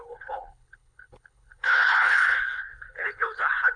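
A man speaking in short phrases, broken about two seconds in by a burst of noise that lasts about a second and fades out.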